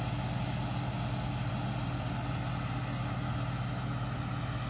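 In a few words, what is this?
combine harvester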